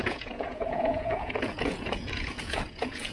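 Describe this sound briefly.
Santa Cruz Heckler mountain bike rolling over rock and dirt singletrack: tyres crunching on the rough ground, with the chain and frame rattling and many sharp clicks and knocks as it bounces over rocks and roots.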